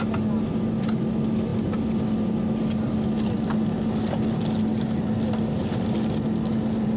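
Airbus A320 cabin noise while taxiing to the gate: a steady hum with one constant low tone, and a few light clicks scattered through it.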